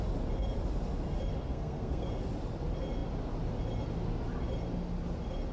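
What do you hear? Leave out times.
Two-car Hong Kong Light Rail train pulling away: a low rumble of wheels and motors that slowly fades.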